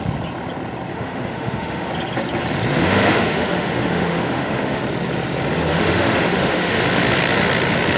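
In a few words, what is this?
propeller aircraft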